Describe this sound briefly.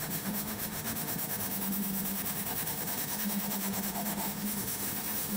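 Colored pencil drawing on paper: faint, continuous scratchy strokes of shading.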